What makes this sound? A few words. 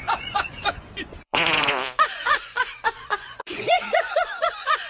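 fart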